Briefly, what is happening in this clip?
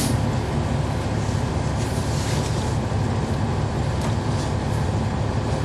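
Cummins ISL9 inline-six diesel engine of a NABI 40-SFW transit bus, heard from inside the rear of the bus as it drives, a steady low drone.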